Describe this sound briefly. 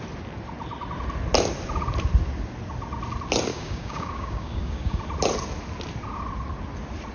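Honour guard's boot heels striking stone in a slow ceremonial march.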